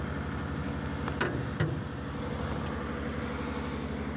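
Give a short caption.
An engine running steadily, with scattered metallic knocks and clinks over it.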